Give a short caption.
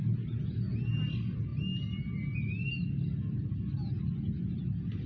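Plaintive cuckoo calling in shrill, slurred whistled phrases.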